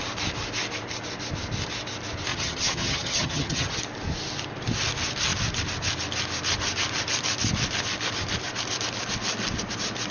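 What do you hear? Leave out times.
An applicator pad rubbing oil dye into a tooled leather belt in quick back-and-forth strokes: a steady scratchy swishing that stops briefly several times.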